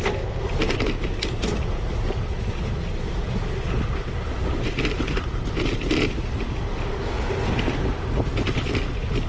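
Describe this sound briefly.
Wind rushing over the microphone of a camera on a moving bicycle: a steady low rumble with scattered short clicks.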